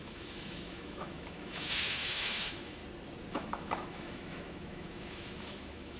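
Air hissing out of a car tyre's nail puncture in bursts as the nail is worked loose with small cutting pliers. The loudest burst comes about one and a half seconds in and lasts about a second, a fainter one follows later, and a few light clicks fall in between.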